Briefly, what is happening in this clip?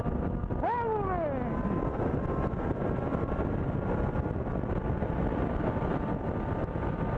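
Honda Hornet 600's inline-four engine running at high speed, largely buried under loud wind rush over the camera microphone.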